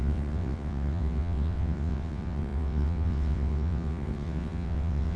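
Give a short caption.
A boat engine's low, steady rumble, with a faint hum on a few higher tones.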